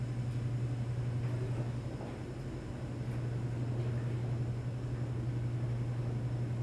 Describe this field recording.
This was recorded inside the basement laundry room. There is also a lot of noise from the HVAC system.